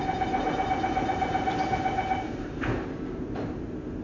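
Metro train door-closing warning: a rapid, steady-pitched beeping for about two and a half seconds, then the sliding doors shut with a thump about three seconds in and a softer knock just after. A steady low hum from the stopped train runs underneath.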